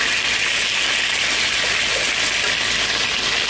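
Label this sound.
frying chicken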